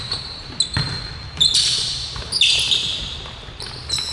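Basketball bouncing on a court floor, a couple of hard bounces about a second apart, with short high-pitched squeaks of sneakers on the floor in the middle.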